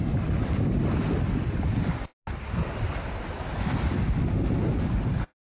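Wind buffeting a phone's microphone by the sea, a rough rumbling hiss with the wash of surf in it. The sound cuts out to silence twice for a moment.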